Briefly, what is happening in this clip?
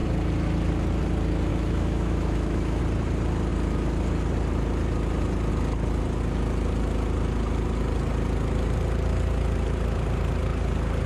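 Motorboat engine running steadily at an even pitch, with water rushing and splashing along the hull.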